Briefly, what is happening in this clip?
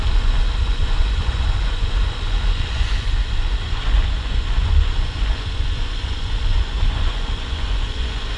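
Motorcycle riding along a paved road: its engine running under a heavy, steady rumble of wind on the microphone.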